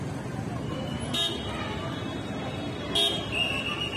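Road traffic with vehicle horns honking: two short toots, one about one and a half seconds in and one about three seconds in, then a longer held horn note near the end. People's voices sound behind the traffic.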